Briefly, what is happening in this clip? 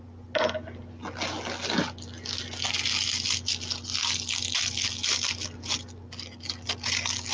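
Wrapping being crinkled and torn open by hand to get at a small jewelry item.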